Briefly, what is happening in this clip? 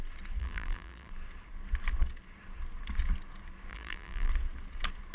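Mountain bike descending a rough, rocky singletrack at speed: a constant low rumble of wind buffeting the camera microphone, with sharp clatters and knocks of the bike rattling over rocks and roots scattered throughout.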